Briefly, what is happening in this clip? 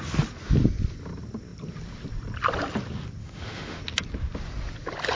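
Knocks and splashes from a fishing kayak on the water, irregular and sudden.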